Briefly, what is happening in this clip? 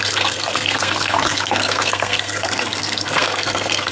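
Steady trickle of circulating aquarium water, with a faint steady hum underneath.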